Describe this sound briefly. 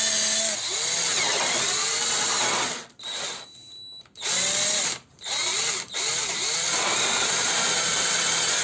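Cordless drill with a twist bit boring a dowel hole into the mitred corner of a pine frame.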